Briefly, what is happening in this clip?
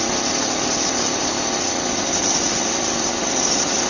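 Compressed-air paint spraying: a spray gun's steady hiss as it sprays primer, with a small portable air compressor running.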